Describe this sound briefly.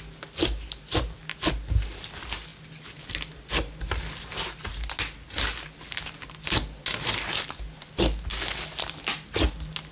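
Clear slime mixed with crushed makeup powder and glitter being kneaded, folded and pressed by hand.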